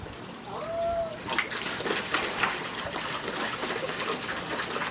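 Husky puppy pawing and digging at the water in a shallow plastic kiddie pool, making quick irregular splashes that start about one and a half seconds in. A brief tonal call comes just before.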